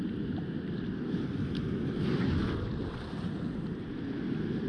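Wind buffeting the microphone over the wash of shallow surf, with a swell of foam hiss about two seconds in.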